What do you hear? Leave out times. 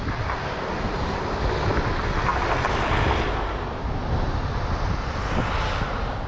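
Wind rumbling and buffeting on the microphone of a car-mounted camera, over the road noise of a car driving slowly along a town street.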